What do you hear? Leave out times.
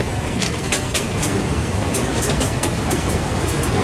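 A Bangladesh Railway commuter train running, with a steady rumble and the clickety-clack of wheels on rail joints.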